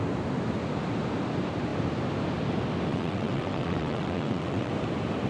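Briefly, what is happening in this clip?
Steady rush of flowing river water, an even hiss that holds without a break.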